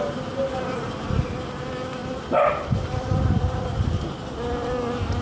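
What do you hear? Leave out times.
Honeybees buzzing, a thin wavering drone that rises and falls as bees move about.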